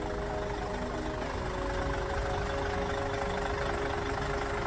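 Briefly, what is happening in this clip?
Tractor engine running steadily.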